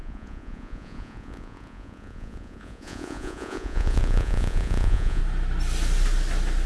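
A motor vehicle's engine starting about three and a half seconds in and then idling steadily, with a brief hiss around five and a half seconds in.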